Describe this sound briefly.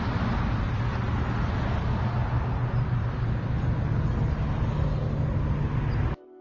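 Steady road traffic noise.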